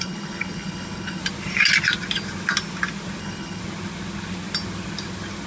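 Metal clinks and clicks of a Zippo lighter's copper-finish case and steel insert being handled. A quick cluster of sharp clinks comes about two seconds in and one more just after, then a few faint ticks, over a steady low hum.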